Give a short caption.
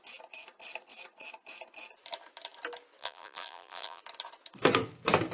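Scattered metallic clicks, clinks and scrapes of a hand driver working the mounting bolts of an old refrigerator compressor.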